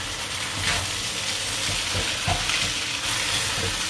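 Rice vermicelli sizzling in a hot steel wok while a wooden spatula stirs and tosses it, with light strokes of the spatula against the pan over a steady frying hiss.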